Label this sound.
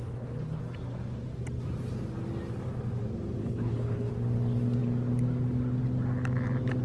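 engine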